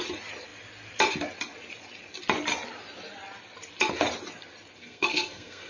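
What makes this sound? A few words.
spoon in pot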